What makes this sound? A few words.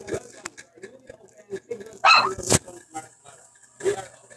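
animal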